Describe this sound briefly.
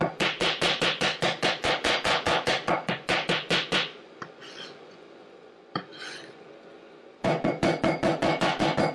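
Chinese cleaver chopping sliced pork on a plastic cutting board, mincing it by hand.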